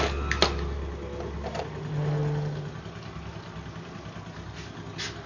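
Small electric motor of a working satellite model running with a low steady hum, with two sharp switch clicks about half a second and half a second in.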